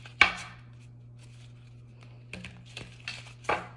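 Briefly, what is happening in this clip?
Tarot cards being handled: a handful of sharp, irregular taps and slaps of the deck on a table, with a steady low hum underneath.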